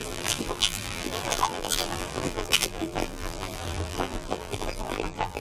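Close-miked mouth sounds of a person biting into and chewing a dark, soft sweet, with irregular sharp clicks and smacks.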